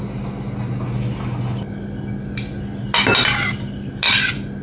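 Steel spoon clinking against a ceramic plate and a glass dish while scraping chopped vegetables across: a few sharp clinks in the second half, after a quiet start.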